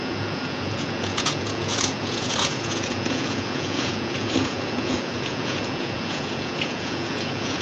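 A person biting into and chewing fluffy freezer frost: a few short, soft crunches, the sharpest about four seconds in, over a steady background hiss.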